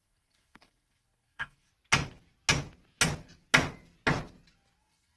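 Hammer blows on a wooden pole frame: a faint knock about a second in, then six sharp strikes in an even rhythm about half a second apart.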